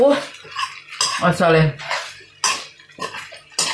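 A cooking utensil scraping and clattering against a frying pan while stir-frying noodles and vegetables, with a sharp clatter about every second and a quarter.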